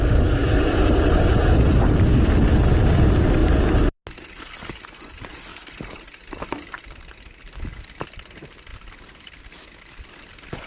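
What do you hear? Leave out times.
Wind rushing over the handlebar camera's microphone with tyre noise as a mountain bike rides fast along a paved road.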